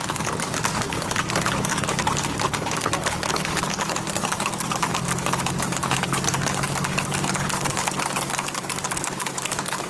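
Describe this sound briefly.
Hooves of several gaited horses clip-clopping rapidly on asphalt as they singlefoot along a paved road, a dense run of overlapping hoofbeats, with a steady low hum underneath.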